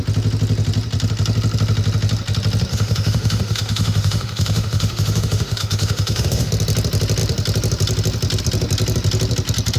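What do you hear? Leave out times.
2014 Polaris RZR XP 1000's 999 cc parallel-twin engine idling steadily.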